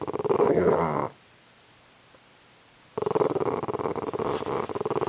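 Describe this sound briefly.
Boston Terrier growling at a fly on the floor.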